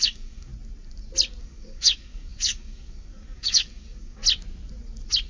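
Eurasian tree sparrows chirping: about seven short, high, downward-sliding chirps, spaced roughly half a second to a second apart.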